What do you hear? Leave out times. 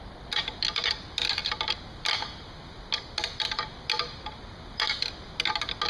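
A pair of white-tailed deer antlers rattled together very softly, tines tapping and lightly rubbing against each other in irregular clusters of sharp clicks. This is gentle early-season rattling, meant to sound like young bucks sparring lightly.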